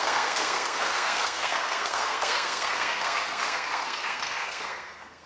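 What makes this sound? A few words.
applause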